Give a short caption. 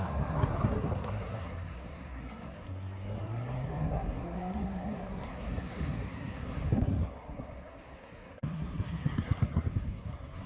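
Car engines accelerating hard past on the street, each run a rising pitch that drops back at the gear change and climbs again. The sound cuts between several separate passes.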